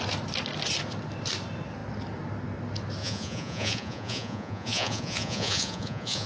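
Dry-erase marker writing on a whiteboard: a string of short scratchy strokes and taps at irregular intervals, over a steady low hum.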